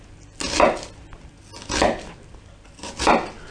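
Chef's knife slicing down through a halved onion and knocking on a wooden chopping board: three distinct knocks roughly a second apart, with a few fainter ones between.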